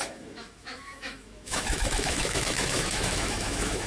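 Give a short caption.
Domestic pigeons cooing in a loft.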